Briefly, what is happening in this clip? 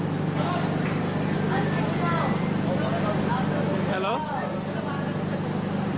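A steady low hum, like a running motor, under scattered background voices.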